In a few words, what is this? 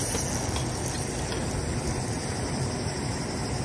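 insects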